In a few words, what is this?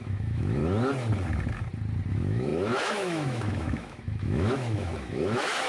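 motorcycle exhaust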